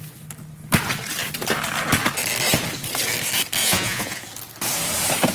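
Plastic strapping bands around a cardboard glass box cut and snapping, with a sharp snap about a second in. Crackling and scraping of the cardboard with many small clicks follows, turning to a steadier rasping near the end.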